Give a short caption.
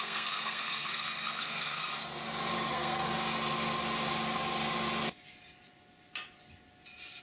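Woodworking power tools running: a bench belt sander flattening wood for a guitar neck, and a bandsaw cutting a wooden strip, with abrupt changes in the sound between cuts.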